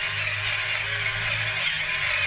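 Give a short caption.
Electric pepper mill grinding black peppercorns, its small motor whirring steadily.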